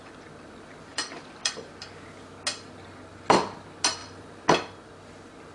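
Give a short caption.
Dishes and cutlery knocking and clinking on a kitchen counter.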